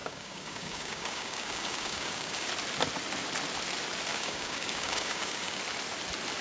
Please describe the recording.
Soundscapes > Nature
Hail turning to rain in Riverdale
A sudden hailstorm tapers off into heavy rain on an asphalt-shingled roof on the first storey of a house. You can also hear a metal downspout collecting water from a second storey above. The sound of the window being opened is audible at the start. Recorded on a Zoom H2n in 90-degree stereo mode from a window at the same level as the roof. Location is the Riverdale neighbourhood of Whitehorse, Yukon.